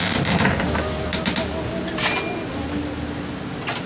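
An electric guitar being handled and set down in a guitar stand: a cluster of knocks and rattles at the start, then a few sharp clicks about one and a half seconds in and one more a little later.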